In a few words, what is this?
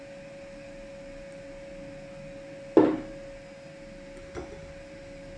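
coffee container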